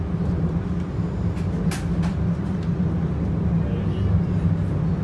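Transilien suburban electric train running along the line, heard from inside the passenger carriage: a steady low rumble, with two short sharp clicks about one and a half seconds in.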